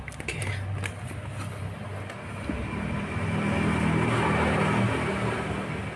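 A few sharp clicks of hands handling a plastic laser rangefinder, then a passing motor vehicle whose engine rumble swells to its loudest about four and a half seconds in and fades again.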